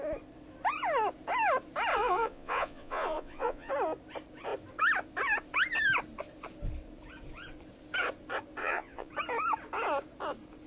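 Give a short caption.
Very young Australian terrier puppy whimpering and squeaking: repeated short, high cries that rise and fall in pitch, coming in runs of several calls with brief pauses between.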